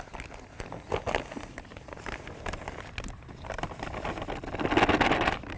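A bag of dry groundbait crinkling and rustling as it is handled and tipped, then the groundbait pouring out into a plastic bucket with a rushing hiss for about a second, a little after halfway through.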